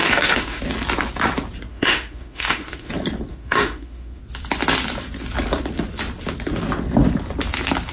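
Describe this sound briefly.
Hands crushing and crumbling reformed gym chalk blocks: a dense run of irregular dry crunches and powdery crumbles, with a couple of brief pauses.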